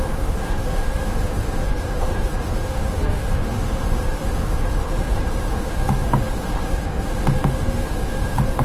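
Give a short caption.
Steady electrical hum and hiss from the recording setup, a few fixed tones over a low rumble, with a few faint clicks now and then.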